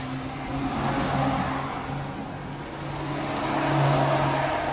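A motor vehicle's engine running with a steady low hum, swelling louder about one and a half seconds in and again about four seconds in.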